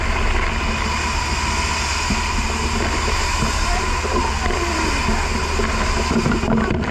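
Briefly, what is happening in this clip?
Fire hose spraying water in a steady, loud hiss of spray spattering on surfaces.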